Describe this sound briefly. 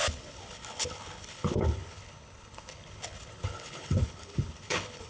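Diced apples sizzling in a nonstick frying pan while a silicone spatula stirs them.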